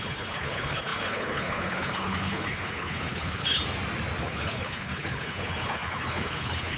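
Steady street traffic noise, with a brief high-pitched tone about three and a half seconds in.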